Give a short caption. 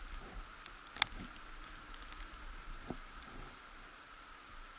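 Scattered light ticks and patter of small impacts close to the microphone.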